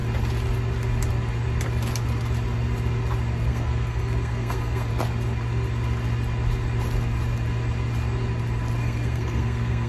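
A steady low machine hum, with a few faint ticks and rustles as a small plastic nursery pot and potting soil are handled.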